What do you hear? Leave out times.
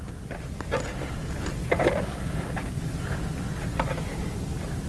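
A few scattered light plastic clicks and taps as an iPad in its case is pressed and seated into a rubbery tabletop holder, over a steady low hum.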